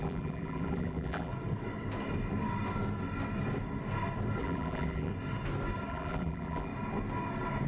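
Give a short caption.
Ascensor El Peral funicular car running on its rails.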